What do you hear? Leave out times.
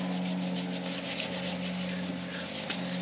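A cloth rag rubbing and wiping over the painted tailgate of a 1977 Ford F250 pickup, working in a patina-preserver polish with repeated short strokes.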